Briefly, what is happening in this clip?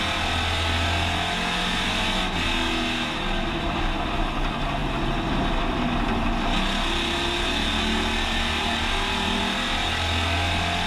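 Hobby stock race car's engine running hard at racing speed on a paved oval, heard from inside the car's cabin over steady road and wind noise.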